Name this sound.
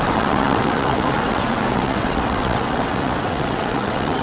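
road vehicle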